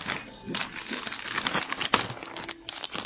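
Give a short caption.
Plastic snack packet crinkling in irregular bursts as hands fold its top over and fit a bag clip onto it.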